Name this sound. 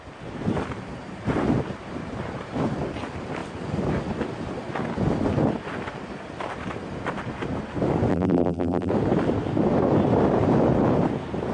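wind noise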